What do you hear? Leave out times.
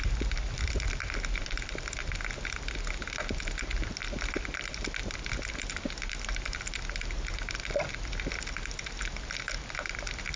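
Underwater crackling: a steady scatter of sharp clicks and snaps, with a few louder snaps along the way, over a low rumble of moving water.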